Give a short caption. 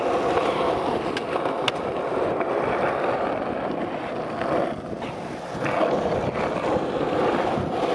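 Skateboard wheels rolling steadily over rough, worn concrete. A few sharp clacks of the board's tail popping and the board landing come through.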